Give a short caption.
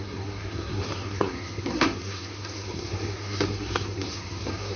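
Spatula stirring and tossing chicken chukka in a kadai, scraping and knocking against the pan several times at irregular intervals over a steady sizzle from the oily, nearly dry masala.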